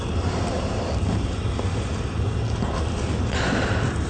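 Steady sizzling of portobello mushroom halves and corn on a hot gas grill, with a low hum underneath; the hiss brightens for a moment near the end.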